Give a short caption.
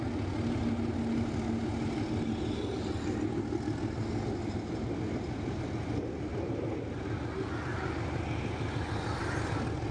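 ALCO diesel locomotive engine working hard under load: a loud, steady throb as it pulls its train, while it puts out heavy black exhaust smoke.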